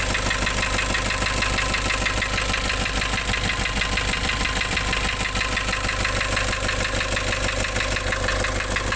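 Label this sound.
diesel engine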